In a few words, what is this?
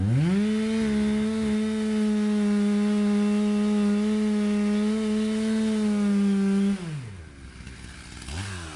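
chainsaw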